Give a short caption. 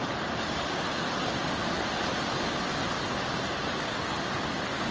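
Swollen, muddy river rushing and splashing over rock rapids: a steady, unbroken rush of water.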